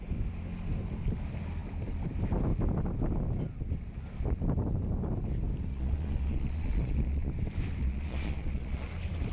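Outboard motor running on an inflatable boat moving through floodwater, under a steady low rumble of wind buffeting the microphone, with water washing past the hull.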